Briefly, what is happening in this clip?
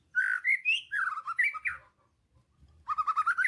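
White-rumped shama singing in short bursts of harsh, rasping 'besetan' notes.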